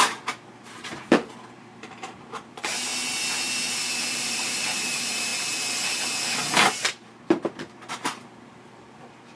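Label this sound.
cordless drill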